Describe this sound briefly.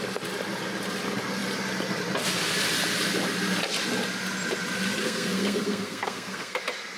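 Off-road buggy's engine revving up and down in short pulls as it crawls over rough ground, growing louder as it comes close. Scattered knocks from the chassis and tyres on the trail.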